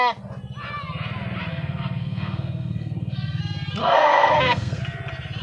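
A young animal bleating twice, a loud call at the start and another about three and a half seconds in, each falling in pitch. A steady low drone runs underneath.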